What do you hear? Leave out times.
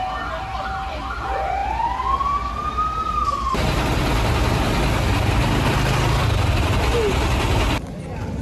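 Fire engine sirens.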